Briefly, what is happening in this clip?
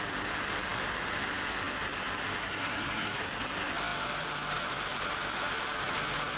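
Steady, loud industrial roar and hiss at a steel plant's continuous-casting ladle, with a faint low hum that comes and goes.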